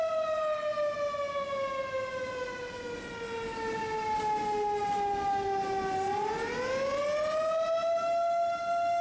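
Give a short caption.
Siren sounding a slow wail.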